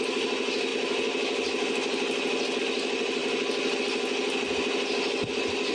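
An engine idling steadily, a loud, even hum with a fast regular pulse.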